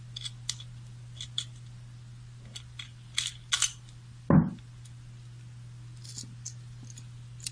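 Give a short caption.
Small screws being undone with a screwdriver from a plastic flow-sensor housing and the housing pulled apart: scattered light clicks and scrapes of metal on screw heads and plastic parts.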